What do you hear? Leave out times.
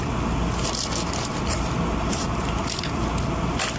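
Fingers tearing fried chicken and picking through fries in an aluminium foil takeaway tray.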